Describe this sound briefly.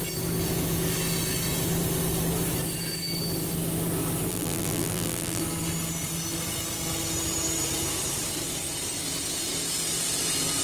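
Freight train rolling past at close range: steady wheel-on-rail noise from loaded tank cars, with squealing wheel flanges.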